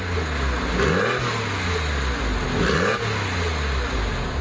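2003 Porsche 911 Carrera 4's 3.6-litre flat-six revved at a standstill through its dual exhaust, the pitch rising and falling back with each of several throttle blips.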